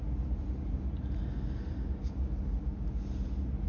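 Steady low rumble with a faint low hum over it: the background noise of a large indoor shopping mall, with no voices close by.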